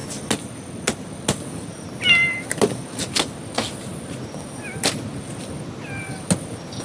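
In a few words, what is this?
machete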